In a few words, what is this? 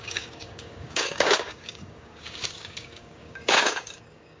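scrap metal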